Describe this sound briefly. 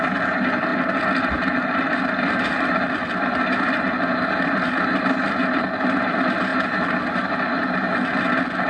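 Steady rush of wind and tyre rumble from a downhill kart running at speed on asphalt.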